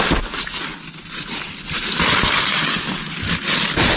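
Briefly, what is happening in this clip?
Rustling and crinkling handling noise.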